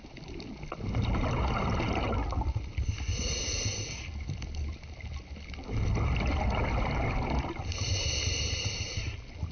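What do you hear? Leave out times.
Scuba diver breathing through a regulator underwater: a short hissing inhale.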